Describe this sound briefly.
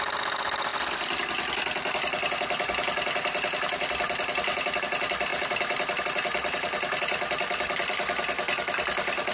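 Jensen 25GR model steam engine running steadily, driving small belt-driven generators and workshop accessories.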